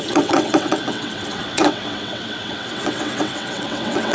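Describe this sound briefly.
A metal spoon stirring chocolate sauce in a stainless steel saucepan: rapid light clicking and scraping against the pot, broken off suddenly a few times.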